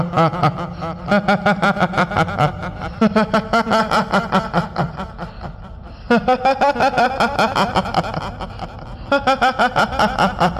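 A woman's high-pitched cackling laugh, the 'hihihi' of a kuntilanak ghost, in rapid pulses repeated in about five bouts with short breaks.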